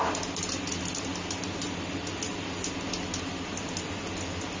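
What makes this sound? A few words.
frying spices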